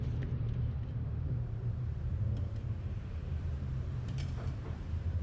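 Steady low mechanical rumble, with a couple of faint light taps about two and a half and four and a half seconds in.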